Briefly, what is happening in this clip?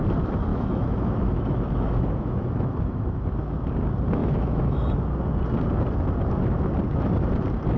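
Road traffic noise heard from a moving vehicle: steady engine and tyre noise.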